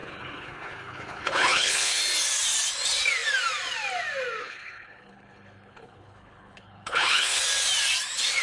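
Miter saw making two cuts through the angled ends of 2x4 deck spindles: each time the motor whines up, the blade cuts the wood, and the whine falls away as the blade spins down. The second cut starts about six and a half seconds in.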